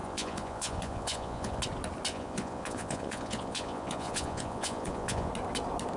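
A soccer ball being juggled: a steady run of light taps as the ball bounces off the foot and knee again and again without touching the ground.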